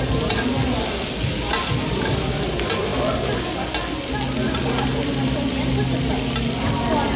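Beef intestines (gopchang) and vegetables sizzling on a cast-iron tabletop grill plate while metal tongs stir and turn them. The tongs click sharply against the pan about four times in the first half.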